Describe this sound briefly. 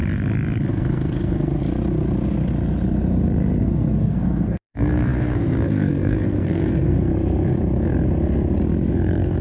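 Off-road dirt bike engine running close to the microphone as it rides the trail, the revs rising and falling.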